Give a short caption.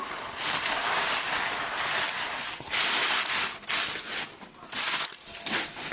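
Loud, steady rustling and rubbing right against the microphone, as when the recording phone is handled or covered.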